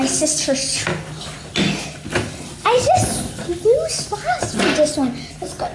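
A child's voice speaking or vocalising in short bursts, with a sharp knock about one and a half seconds in.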